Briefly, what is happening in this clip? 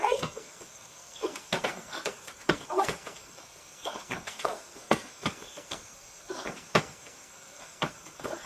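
Basketball bouncing on a concrete driveway and being shot at a hoop: a string of short, sharp thuds at irregular intervals, heard from some distance.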